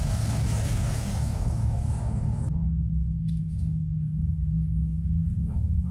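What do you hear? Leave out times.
Car traffic on an icy, snow-covered street.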